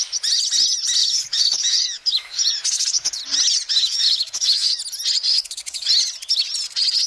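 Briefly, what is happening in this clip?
Sunbird calls played as a bird-trapping lure: a dense, continuous stream of high, quick chirps and twitters, with a couple of brief breaks.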